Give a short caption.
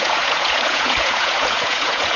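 Shallow rocky stream running over stones: a steady rush of water.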